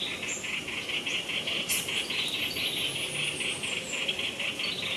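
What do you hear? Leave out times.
Insects trilling in a steady, rapidly pulsing chorus.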